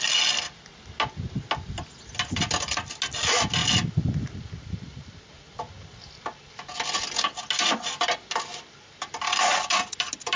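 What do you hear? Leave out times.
A ribbed steel rod scraping and grating against the inside of hollow clay honeycomb blocks, in repeated short bouts with pauses between. It is being pushed down into the cavities to probe whether the bed joint between the courses is filled with foam.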